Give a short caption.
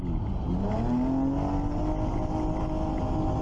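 BMW car engine revving hard, heard from inside the cabin: its pitch rises and falls several times.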